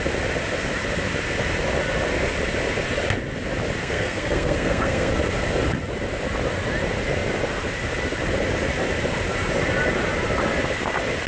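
Aerial fireworks shells going off: three sharp bangs, a loud one about three and a half seconds in, a weaker one a couple of seconds later and another loud one near the end, over the steady murmur of a large outdoor crowd.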